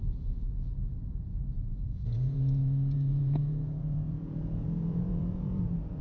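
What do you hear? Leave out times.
2018 Toyota Corolla LE driving, with a steady low road-and-tyre rumble.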